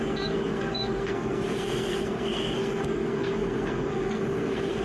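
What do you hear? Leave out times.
Multifunction colour copier humming steadily, with three faint short high beeps from its touchscreen as settings are pressed.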